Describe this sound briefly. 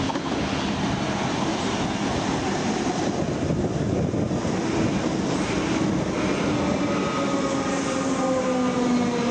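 Comeng suburban electric train running in along the platform: a steady rumble of wheels on rail with several whining tones that slowly fall in pitch as it slows, and faint higher squealing from the wheels.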